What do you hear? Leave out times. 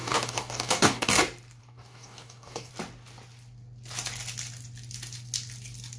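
Packing tape being cut with a knife and green plastic bubble wrap being torn open and unwrapped: irregular crinkling, tearing and sharp cracks of plastic, over a steady low hum.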